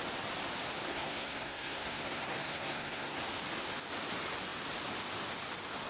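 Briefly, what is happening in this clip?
Fast, shallow rocky stream rushing and tumbling over stones, a steady, even rush of water with a high hiss on top.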